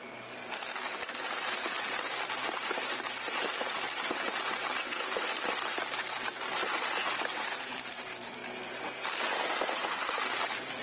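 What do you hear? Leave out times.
Shark upright vacuum cleaner running on carpet, its motor humming steadily while it sucks up scattered confetti and crunchy debris. The debris rattles and crackles through the floor head, louder and softer as the vacuum passes over thicker patches.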